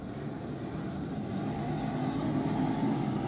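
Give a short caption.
Several dirt late model race cars' V8 engines running at racing speed around a dirt oval, a continuous loud engine drone that swells and eases as the cars come round.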